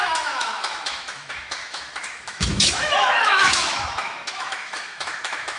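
Kendo bout: a fighter's drawn-out kiai shout falls away at the start; about three seconds in a foot stamps hard on the wooden floor with a sharp crack of a bamboo shinai strike, followed by another long, falling shout and a second thud. Light clicks of bamboo swords knocking together run throughout.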